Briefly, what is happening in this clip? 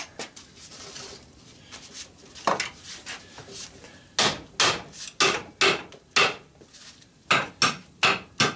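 Hammer blows on the cast aluminum end bell of an electric motor, knocking it off the housing after the through-bolts are pulled.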